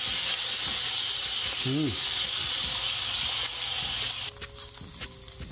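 Beef sirloin tip steaks sizzling on an electric grill as they are turned with tongs. A brief voiced 'mm' comes about one and a half seconds in. About four seconds in, the sizzle drops to a softer level with light clicks.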